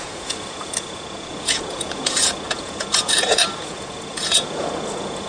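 Scattered soft rustles and light clicks of a person shifting in a heavy wool blanket and handling gear, crouched on snow, with the busiest, loudest cluster about three and a half seconds in. A faint, thin, steady high tone sounds underneath from about half a second in.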